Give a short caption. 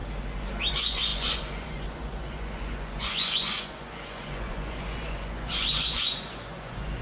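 Rainbow lorikeets calling.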